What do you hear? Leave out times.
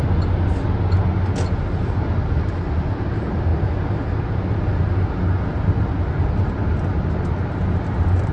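Steady deep rumble of road and tyre noise from a car cruising at highway speed, heard from inside the car, with a few faint ticks.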